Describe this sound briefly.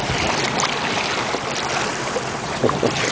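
Sea water lapping and splashing against the side of an inflatable boat, with irregular small splashes and wind on the microphone.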